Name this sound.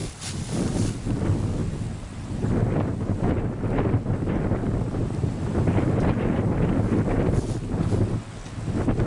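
wind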